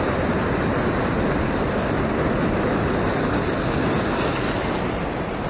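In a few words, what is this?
ocean surf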